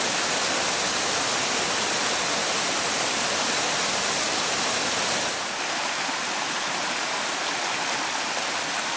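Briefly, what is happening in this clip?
Whitewater of a mountain river rushing over boulders and logs: a steady, dense rush.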